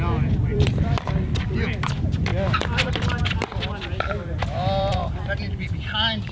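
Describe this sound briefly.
Pickleball paddles striking a plastic ball in rallies: sharp pops at irregular intervals, over low wind rumble on the microphone.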